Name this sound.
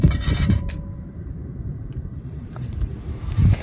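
spatula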